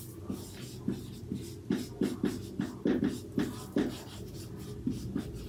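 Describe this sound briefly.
Felt-tip marker writing on a whiteboard: a quick run of short separate strokes as a line of words is written.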